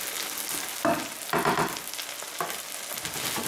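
Omelette frying in butter in a nonstick pan, with a steady sizzle. A spatula scrapes against the pan a few times, about half a second in and again near the middle.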